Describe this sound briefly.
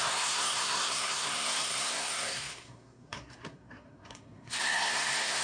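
Skil cordless electric screwdriver backing out long machine screws.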